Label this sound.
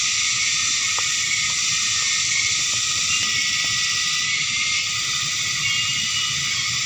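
animal chorus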